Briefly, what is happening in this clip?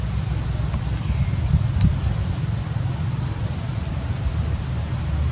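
Steady high-pitched insect drone over a constant low rumble.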